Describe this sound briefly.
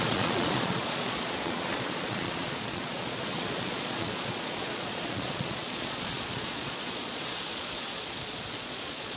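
Ocean surf breaking and surging against rocks.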